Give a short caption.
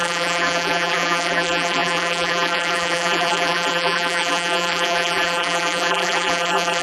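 Stormy sea: a steady, dense rush of wind-driven waves and surf.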